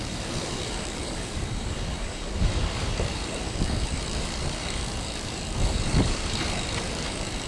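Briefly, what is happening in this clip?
Wind buffeting the microphone of a camera carried on a moving bicycle.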